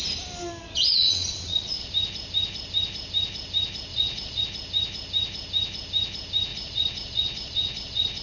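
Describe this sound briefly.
Birdsong: many varied high chirps and trills.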